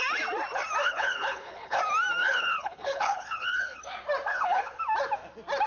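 Small children squealing and shrieking in play: many overlapping high, wavering squeals.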